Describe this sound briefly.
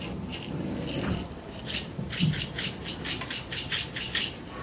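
Sprinkles rattling in a plastic shaker container as it is shaken over a frosted cake.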